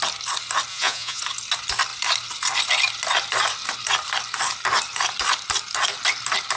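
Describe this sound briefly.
Metal spoon stirring a gritty paste of sugar, turmeric and a little water in a cup, making quick continuous scraping strokes against the cup's sides.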